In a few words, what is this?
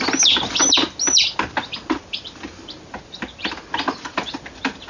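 chick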